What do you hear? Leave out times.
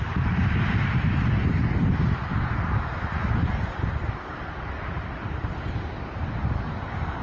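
Jet airliner engines rumbling loudly as the aircraft passes.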